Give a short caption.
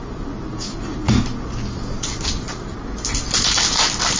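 Trading cards and a pack wrapper being handled.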